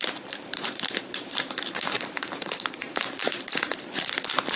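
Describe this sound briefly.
Foil trading-card booster pack crinkling as it is handled and cut open across the top with scissors: a dense run of sharp crackles.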